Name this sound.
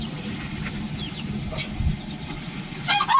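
farm animal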